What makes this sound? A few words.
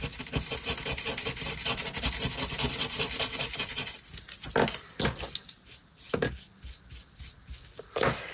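paper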